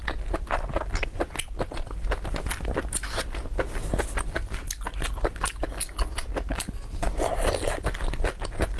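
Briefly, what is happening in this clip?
Close-miked mouth sounds of eating: wet chewing and lip-smacking made of many quick small clicks, with a few louder slurps along the way.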